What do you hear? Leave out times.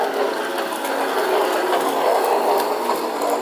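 Toy Christmas train running around its track.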